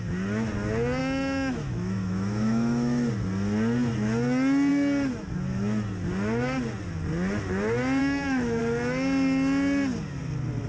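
Snowmobile engine revving up and down as the throttle is worked on and off, its pitch rising and falling every second or two, then settling to a lower, steadier note about nine and a half seconds in.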